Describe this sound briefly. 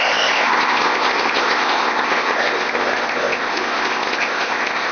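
A large audience applauding steadily, many hands clapping at once, with a few voices among the clapping.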